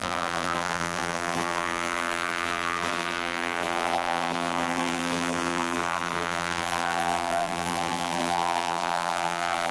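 Car doing a burnout: rear tyres spinning and squealing on the pavement while the engine runs hard. The engine's tone holds steady through the first half before it is lost under the tyre noise.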